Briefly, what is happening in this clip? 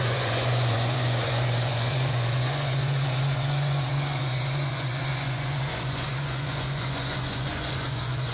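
Diesel farm tractor engine at full throttle, pulling a weight-transfer sled in a tractor pull.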